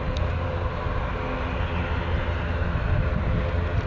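ATR 72's twin turboprop engines and propellers droning steadily, with a deep rumble underneath.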